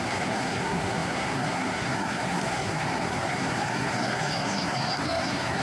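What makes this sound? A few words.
creek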